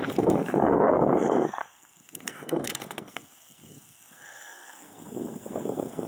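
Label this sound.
camera handling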